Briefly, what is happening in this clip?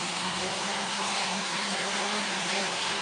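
Homebuilt quadcopter's four electric motors and propellers running at speed.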